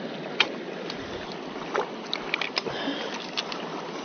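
Shallow river water running in a steady rush, with a few short, sharp clicks and knocks on top, the loudest about half a second in.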